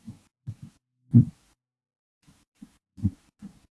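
Chalk writing on a blackboard, heard only as a few faint, soft knocks as the chalk strikes the board, the loudest about one and a half seconds in; otherwise near silence.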